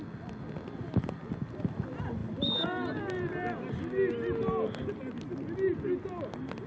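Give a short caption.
Several voices calling and shouting over one another from the sideline and the pitch of a youth rugby match.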